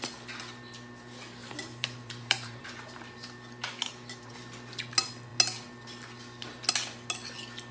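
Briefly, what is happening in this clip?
Spoons and dishes clinking at a meal.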